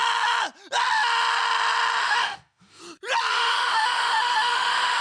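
Harsh, distorted screamed vocal from an experimental metal track, held on one steady pitch in three long notes. Each note swoops up as it starts and drops away as it ends, with short gaps between them. The third note, starting about three seconds in, has quick stutters near the end.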